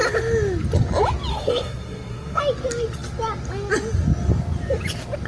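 Young children's voices: short calls and chatter with rising and falling pitch, no clear words. There are a couple of low thumps about four seconds in.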